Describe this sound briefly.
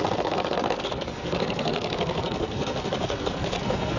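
Cruiser motorcycle engine running steadily at road speed, close by, mixed with wind and road noise.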